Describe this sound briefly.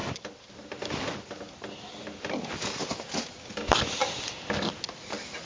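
Irregular metal clanks and knocks, a few of them sharp, from a Frontier portable band sawmill's log clamp and backstops as a log is pushed against the backstop and clamped down.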